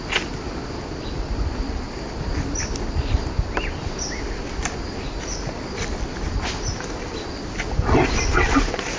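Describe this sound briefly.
Outdoor ambience.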